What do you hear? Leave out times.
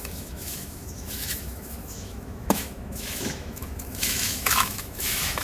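Hands crushing gritty, crumbly chunks in a tub of water: scattered crunches and crackles.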